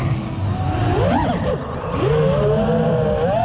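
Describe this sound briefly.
Brushless motors of a 5-inch FPV freestyle quadcopter (RCinPower Smoox 2306.5 2580kv with Gemfan 5.1-inch props) whining.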